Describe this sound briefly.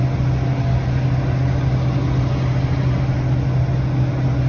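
Scania P260 truck's diesel engine running steadily at low revs while the truck drives slowly, heard from inside the cab as an even low hum.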